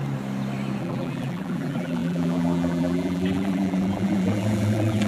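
Motorcycle engine running at a distance, its pitch rising slowly and steadily and growing a little louder as the bike accelerates across the lot.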